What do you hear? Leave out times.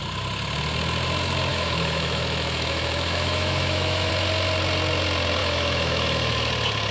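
Massey Ferguson 7250 DI tractor's three-cylinder diesel engine working under the weight of a fully loaded trolley of earth.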